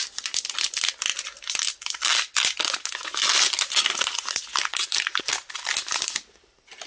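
Foil wrapper of a Pokémon trading-card booster pack crinkling and tearing as it is ripped open by hand, in a run of sharp irregular crackles that stops near the end.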